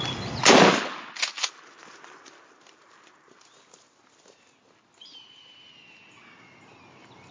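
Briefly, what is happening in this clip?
A wild turkey calling in short repeated notes with other birds singing.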